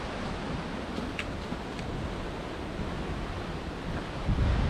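Strong wind rushing steadily through the forest canopy, with wind buffeting the microphone again near the end.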